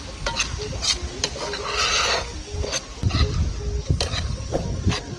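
A spoon stirring and scraping a sauce in a metal frying pan, with a short rasping scrape about one and a half seconds in and scattered light clicks and taps throughout.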